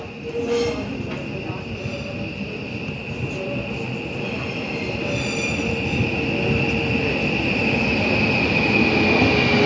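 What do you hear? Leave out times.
Končar class 6112 electric multiple unit pulling into the platform and slowing past, growing louder as it comes alongside. A high whine falls slowly in pitch as the train loses speed.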